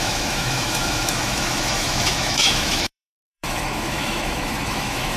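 Meat and shrimp sizzling steadily on a tabletop grill plate, with faint crackles and a sharp click about two and a half seconds in. The sound cuts out for half a second at an edit, then the sizzling resumes.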